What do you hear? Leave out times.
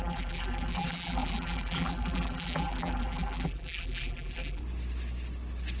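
Wooden spatula stirring thick abalone-vegetable porridge in a pan.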